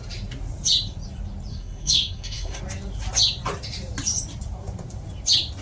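Small birds chirping, a short high chirp about every second over a faint steady background hum.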